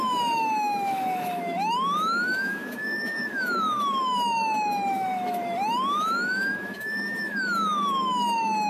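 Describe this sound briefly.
Ambulance siren on a slow wail.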